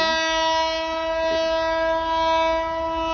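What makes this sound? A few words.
train horn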